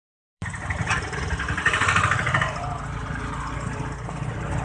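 Road traffic close by: the engines of motorcycles, an auto-rickshaw and cars running, with a steady low rumble, starting just under half a second in.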